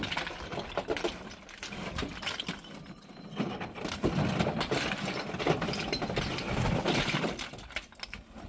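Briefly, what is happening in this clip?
Flat pieces of natural stone cladding clattering and clinking against each other as they are thrown from a truck bed onto a heap of stone, a dense run of knocks with a couple of short lulls.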